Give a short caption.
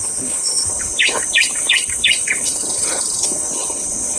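Steady high-pitched insect drone.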